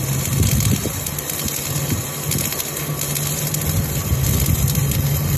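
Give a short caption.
Electric arc welding on an excavator's steel undercarriage: a steady crackling sizzle from the arc, with a steady low hum underneath.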